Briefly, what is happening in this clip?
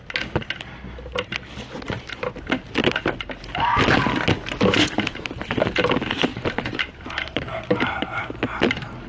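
Scattered clicks and knocks over the first two-thirds, with a few louder short sharp sounds among them.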